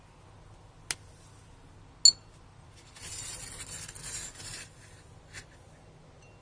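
A small cut amethyst stone clinking on a porcelain plate. There is a light tick, then a sharp ringing clink about two seconds in, then a couple of seconds of scraping and one last soft tick.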